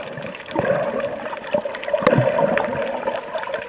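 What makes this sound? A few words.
water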